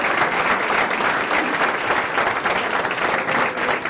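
A room of people applauding: many hands clapping in a dense, steady patter.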